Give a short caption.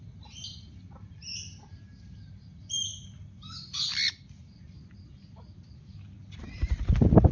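Conures calling with short, high chirps and squawks again and again, in irregular bursts.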